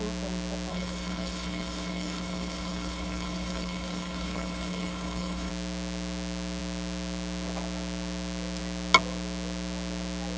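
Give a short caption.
Steady electrical mains hum.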